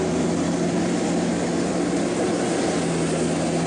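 Zoomlion EH100 Speedster rice combine harvester running steadily while cutting rice, a constant engine drone with an even hum.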